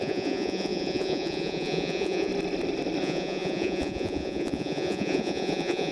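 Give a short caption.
Underwater rotary polishing disc running against a ship's propeller blade, a steady mechanical whir heard through the water.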